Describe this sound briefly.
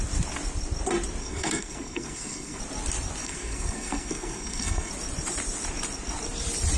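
Crickets chirping steadily in a high, evenly pulsing trill, with a few sharp snaps and rustles of leafy stems being handled.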